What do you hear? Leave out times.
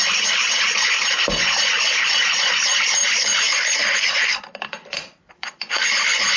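Sharpening stone rubbed over the aluminum sealing face of a Cummins VGT turbo actuator housing, a steady rasping scrape as it takes out high spots and slight warpage so the face seals flat to the turbo.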